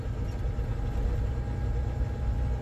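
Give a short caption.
Semi-truck's diesel engine running at a steady low rumble while driving through town, heard from inside the cab.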